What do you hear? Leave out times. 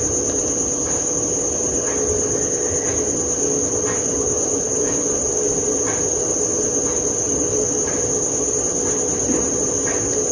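A cricket chirring steadily in the background, a continuous high pulsing trill. Underneath it runs a faint low hum, with a few soft taps.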